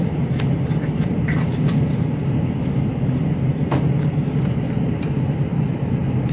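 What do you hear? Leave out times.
Steady low background hum with scattered light taps, dabs and rubs as a foam mini ink blending tool works over card stock and the card is handled. A couple of sharper clicks stand out.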